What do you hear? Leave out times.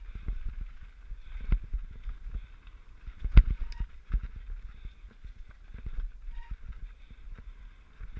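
Mountain bike descending rough forest singletrack, picked up by a helmet camera: an irregular run of knocks and rattles from the wheels and frame jolting over roots and rocks, over a low wind rumble on the microphone.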